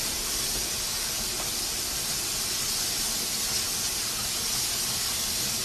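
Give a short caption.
A steady hissing noise over a low rumble.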